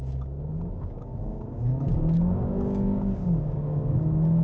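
Audi Q2's 1.5-litre turbocharged four-cylinder petrol engine under hard acceleration in sport mode, heard from inside the cabin. The revs climb, drop back twice as the dual-clutch automatic shifts up, and climb again as the engine comes on boost.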